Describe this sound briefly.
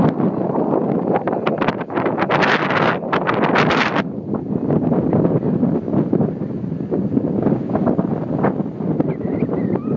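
Strong wind buffeting the microphone: a rough, ever-fluctuating rumble.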